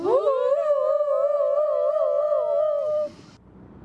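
A person's voice imitating an outdoor tornado warning siren: a wail that rises at the start, then holds with a slight wavering for about three seconds before stopping.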